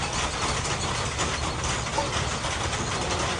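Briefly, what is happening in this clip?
Steady outdoor noise like a rushing hiss.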